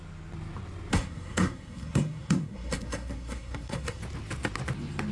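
Kitchen knife chopping on a bamboo cutting board: four sharp knocks about a second in, then a run of quicker, lighter taps. A steady low hum runs underneath.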